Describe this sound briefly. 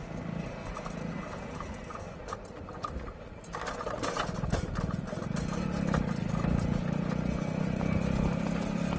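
A motor vehicle's engine running steadily at speed.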